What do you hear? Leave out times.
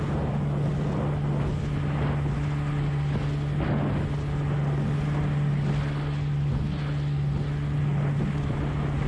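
20 hp Evinrude two-stroke outboard running steadily at constant throttle, driving a small hydroplane at speed. Wind on the microphone and water hissing and slapping against the hull mix with the engine.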